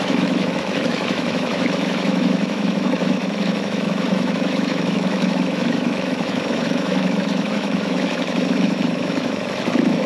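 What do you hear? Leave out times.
A 2001 Yamaha 5 hp two-stroke outboard running steadily in a test tank, its exhaust and propeller churning the water.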